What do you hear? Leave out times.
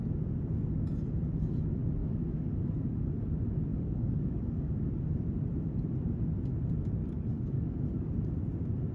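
Steady cabin noise of an Airbus A350-900 airliner in flight, heard from an economy window seat: an even low rumble of engines and airflow.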